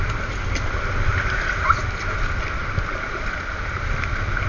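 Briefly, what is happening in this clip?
Water rushing and lapping around an inflatable raft as it moves down a fast river, over a steady low rumble, with a few faint knocks.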